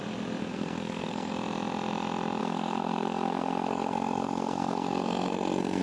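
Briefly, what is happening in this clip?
A motor vehicle's engine on the road, growing steadily louder as it approaches.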